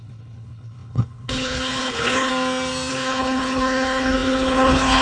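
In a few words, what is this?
snowmobile engine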